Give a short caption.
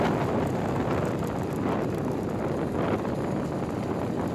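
Steady rushing wind on the microphone, with road noise from a vehicle moving at speed along a winding road.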